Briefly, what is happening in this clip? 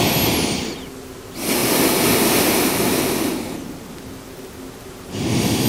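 Slow, faint ujjayi breathing through the nose.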